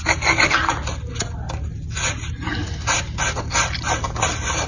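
Fingers scraping and clicking a small plastic cap into place over the drain valve of a Volkswagen oil filter housing cap: a run of short scrapes with a few sharp clicks just under a second in, over a steady low hum.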